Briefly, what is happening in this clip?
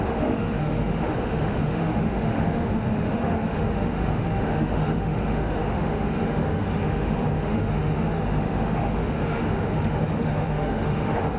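Kintetsu 22000 series electric motor car running at a steady speed, heard from inside the car: a loud, steady rumble of wheels on rail with a constant whine from the traction motors and gears, and a few short clicks from rail joints.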